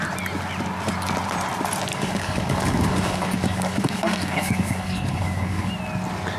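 Pony's hooves thudding on an arena's sand surface at a canter, growing louder and closer as it approaches and takes a jump. A single sharp knock about three and a half seconds in, as the pony goes over the fence, stands out above the hoofbeats.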